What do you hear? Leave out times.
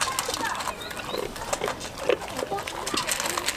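Hens clucking and calling among goats and chickens eating feed from metal bowls in straw. Many short clicks and knocks of feeding run throughout.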